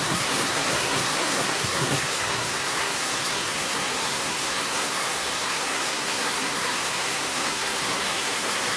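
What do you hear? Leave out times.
Steady rain falling on a car's roof and windows, heard from inside the cabin.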